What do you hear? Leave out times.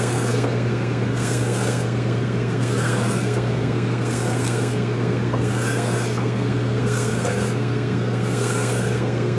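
Knife blade being sharpened on a multi oil stone.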